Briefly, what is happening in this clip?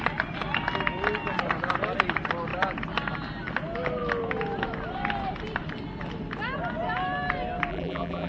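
A crowd of spectators talking and calling out, several voices overlapping, with frequent short sharp taps mixed in.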